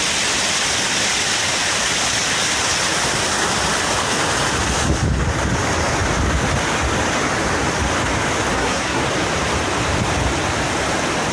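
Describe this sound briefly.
Whitewater rapid rushing over rock ledges.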